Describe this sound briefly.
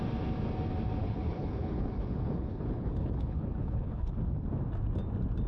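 Wind buffeting the microphone as a mountain bike rolls over a gravel and dirt track, with scattered sharp clicks and rattles from the tyres and bike.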